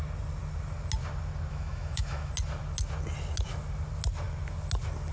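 Hand hammer striking a metal tool held against chimney brickwork: about seven sharp, ringing blows at an uneven pace, starting about a second in, over a low steady hum.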